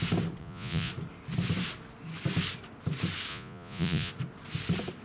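A cloth wiped back and forth over a wooden tabletop freshly cleaned with mineral spirits, a soft swishing rub in repeated strokes, roughly one and a half a second.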